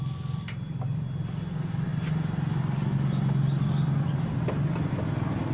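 Steady low mechanical drone, like a running engine, with a few faint clicks of metal parts being handled.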